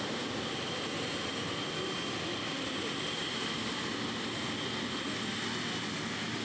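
Jet airliner's engines running at low thrust as it taxis: a steady rushing noise with a high whine over it.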